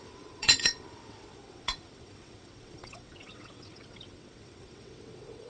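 Glass clinking against glass: two sharp ringing clinks about half a second in and a lighter one a second later, then faint pouring of red liquid from a cut-glass decanter into a small glass.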